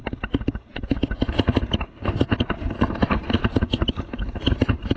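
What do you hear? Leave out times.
Mountain bike, a Rocky Mountain Thunderbolt, rattling and clattering over a rough dirt trail while being ridden at speed.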